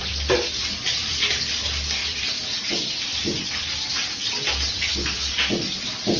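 Sprats frying in hot oil: a steady sizzle with scattered small crackles and pops, breaking off for an instant near the end.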